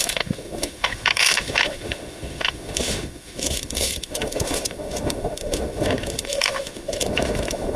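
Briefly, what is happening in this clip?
Metal climbing gear clinking and scraping against a fixed via ferrata steel cable and rock, with boots scuffing on rock and loose gravel.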